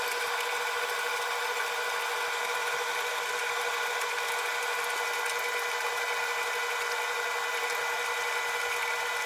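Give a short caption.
Arçelik 3891 KT heat-pump tumble dryer running mid-cycle: a steady hum made of several fixed tones that holds without change.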